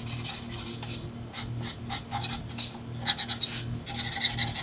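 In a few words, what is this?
marker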